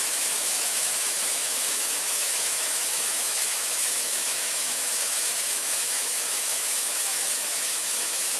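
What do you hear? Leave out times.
Steady rush of water falling and splashing over rocks at a waterfall, a constant hiss-like roar with no pitch.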